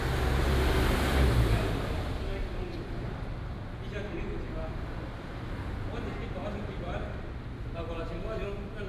大進市場, Nantun Dist., Taichung City - In the Market
In the Market, Dog sounds
Taichung City, Taiwan, 22 March 2017, 11:47